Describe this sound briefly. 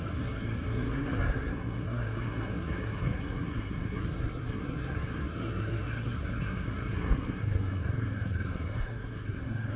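Suzuki KingQuad ATV engine running steadily as it rides along a bumpy dirt trail, its pitch rising and falling slightly with the throttle, with rattles from the machine.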